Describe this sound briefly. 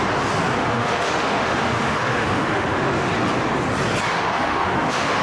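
Steady, loud rushing noise of an ice hockey rink during play, with a few brief sharper scrapes over it.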